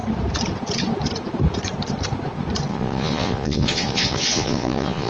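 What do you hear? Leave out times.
Plastic pens and pencils clicking and tapping against each other as they are handled and pulled out of a school backpack, in irregular light clicks with a little rustling.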